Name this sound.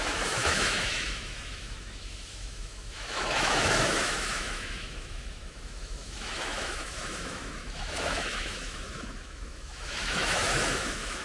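ocean waves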